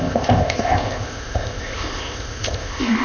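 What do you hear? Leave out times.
A wooden spatula stirring and scraping a thick, nearly dough-stiff rice-flour batter around a nonstick pan.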